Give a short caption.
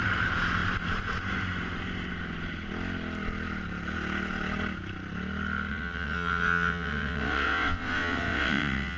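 Motocross bike engine heard from an onboard camera close to it, revving up and dropping back again and again as the rider works through the gears around the track.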